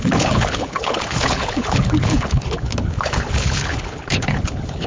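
Water splashing at the side of a small fibreglass boat as a hooked sailfish thrashes alongside and is hauled aboard, with scattered knocks and a sharp knock about five seconds in.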